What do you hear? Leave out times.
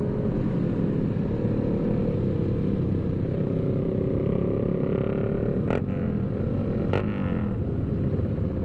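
Sport motorcycle being ridden, heard from a camera on the bike: a steady rush of wind on the microphone with the engine running underneath.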